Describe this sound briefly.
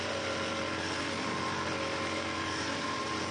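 Industrial sewing machine running steadily as polypropylene woven sack fabric is fed through and stitched, amid machine hum.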